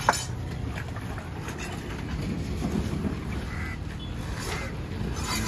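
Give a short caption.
A few sharp knocks of a knife chopping on a wooden block, with short crow caws now and then and a steady low rumble of road traffic behind.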